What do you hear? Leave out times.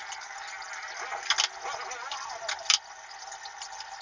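Dishes being washed by hand in plastic basins: water splashing and dripping, with frequent short clinks and knocks of plates and bowls.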